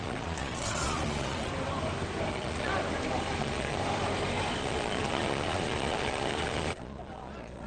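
Steady scraping rumble of a log-loaded sled being dragged over grass by a draft horse, with men's voices. It cuts off sharply about six and a half seconds in.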